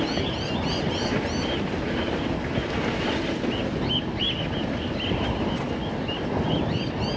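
A vehicle driving along a rough dirt track, with steady wind noise buffeting the microphone. Quick, high, arching chirps repeat throughout.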